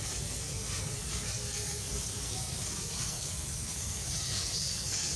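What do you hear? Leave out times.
Steady outdoor hiss over a low rumble.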